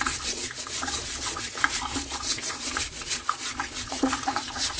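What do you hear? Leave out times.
A stiff nylon dish brush scrubbing knobbly Jerusalem artichoke tubers clean: rapid, scratchy back-and-forth strokes with a few short pauses.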